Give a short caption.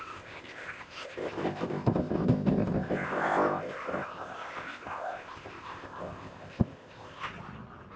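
Ragged, rasping breathing and growls from the infected passengers.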